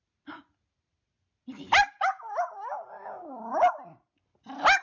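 Cairn terrier making a 'glargle' bark: a short soft woof, then a sharp bark about two seconds in that runs into a long wavering, gargling warble ending in another bark, and one more bark near the end.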